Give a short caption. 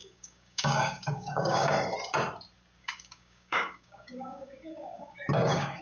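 A spatula scraping and knocking against a nonstick wok as fried shrimp are scooped out, in several bursts.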